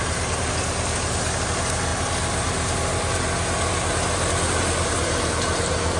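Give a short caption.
Tractor-driven wheat thresher running steadily while wheat bundles are fed into it: a loud, even low drone of the tractor engine and the spinning threshing drum.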